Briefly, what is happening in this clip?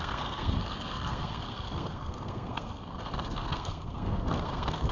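Wind buffeting an action camera's microphone on a mountain bike descending at speed, with tyres rumbling and crunching over gravel and dirt and the bike rattling over the bumps.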